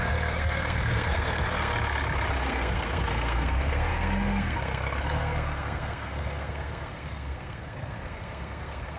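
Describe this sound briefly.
Ford Transit van's engine pulling away and driving past, growing louder as the van passes close by.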